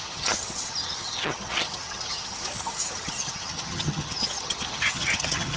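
Horse cantering on an arena's sand footing, its muffled hoofbeats growing louder from about four seconds in as it comes closer. A few sharp clicks sound in the first two seconds.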